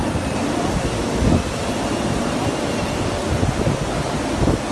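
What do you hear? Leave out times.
Steady, loud rushing noise of a factory floor, with machinery and ventilation running, and a couple of brief bumps along the way.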